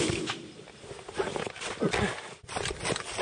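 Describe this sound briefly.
Shotgun blasts in a field.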